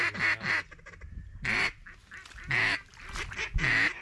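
Duck quacking: a fast run of quacks, about four a second, that ends just under a second in, then three longer, drawn-out quacks about a second apart.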